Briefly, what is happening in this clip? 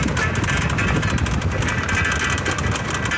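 A small vehicle driving along a dirt road: its motor running with a steady low rumble and frequent small rattles and knocks.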